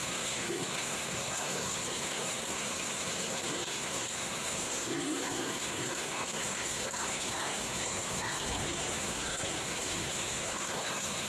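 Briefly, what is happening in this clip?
Heavy rain falling steadily on roofs and ground, with water streaming off a roof edge.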